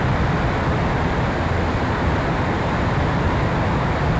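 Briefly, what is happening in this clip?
Steady rush of airflow over a camera mounted on the tail of an electric Sonex Xenos motorglider in cruise, with the low drone of its electric-driven propeller underneath.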